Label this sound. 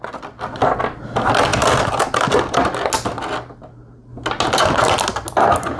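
plastic packaging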